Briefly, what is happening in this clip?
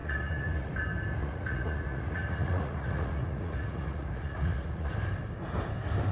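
Amtrak passenger train rolling across a steel truss swing bridge.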